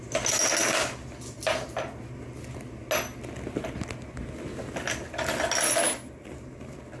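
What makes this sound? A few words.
toy dishes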